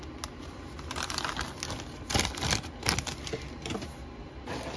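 Plastic model-kit parts trees (sprues) being handled and set down: scattered light plastic clicks and rustles in several short clusters.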